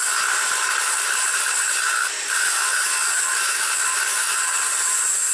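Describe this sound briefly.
A bowl gouge cutting the tenon off the bottom of a cherry bowl spinning on a wood lathe.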